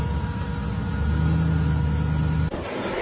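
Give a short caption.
Rock-crawling Jeep Cherokee XJ engine running under load in low gear, swelling in two revs.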